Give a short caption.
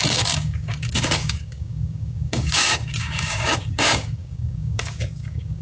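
Irregular light clicks and scratches from handling a penlight against the egg tub, over a steady low hum.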